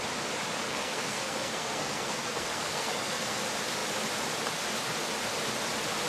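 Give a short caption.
Steady rushing of water from a large garden waterfall.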